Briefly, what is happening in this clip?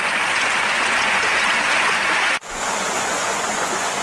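Steady rush of water from a small waterfall.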